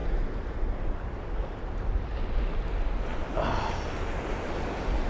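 Ocean surf washing steadily around the angler's legs, with wind on the microphone and a short louder splash about three and a half seconds in.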